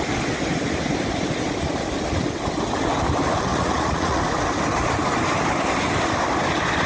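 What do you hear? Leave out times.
Mediterranean surf breaking on a sandy beach.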